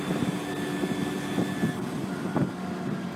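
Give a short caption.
ADL Trident ALX400 double-decker bus driving, heard from inside the lower deck. The engine and driveline run hard with a steady high whine and frequent rattles from the interior fittings.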